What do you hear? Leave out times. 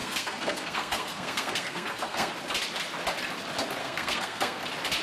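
Golf-ball-size hail falling with heavy rain, a dense, steady patter of hailstones striking a concrete patio and lawn.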